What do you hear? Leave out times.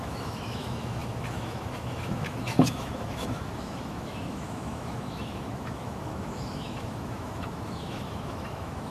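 Steady outdoor background noise with many faint, short high-pitched chirps or squeaks scattered through it, and a few sharp clicks or knocks.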